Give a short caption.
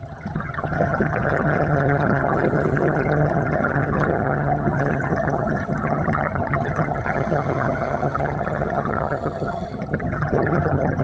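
Scuba regulator breathing heard underwater.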